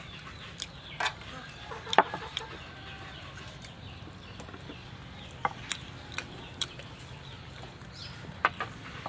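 Scattered sharp clicks and taps of utensils and dishes being handled at a table, the loudest about one and a half seconds in, with chickens clucking in the background.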